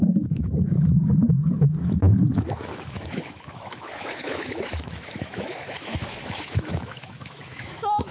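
Swimming-pool water heard with the camera underwater: a loud, muffled bubbling rumble for about three seconds, then splashing and dripping water once the camera comes up above the surface.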